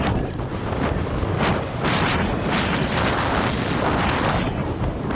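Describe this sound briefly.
Wind rushing over the microphone of a camera on a mountain bike riding fast downhill on a dirt trail, with tyres on dirt and the knocks and rattles of the bike over rough ground.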